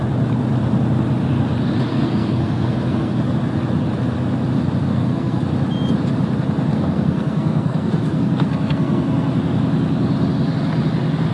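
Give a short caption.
Truck's diesel engine running steadily under way, with tyre and road noise.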